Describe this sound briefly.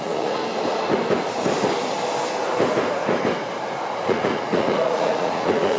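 Tokyo Metro 05 series electric train pulling out of the station, its wheels clicking quickly over the rail joints with a steady rumble.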